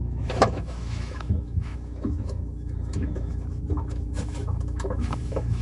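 Scattered faint clicks and knocks of a hand handling a Rule 800 bilge pump and working its hose loose from the outlet pipe, over a steady low hum.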